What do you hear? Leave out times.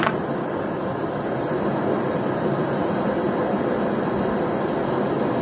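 Hand-held gas torch burning with a steady hiss, heating brass parts on a fire brick for soldering.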